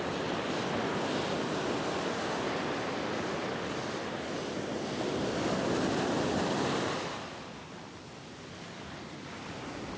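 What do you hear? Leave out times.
Ocean surf breaking and washing up a sandy beach.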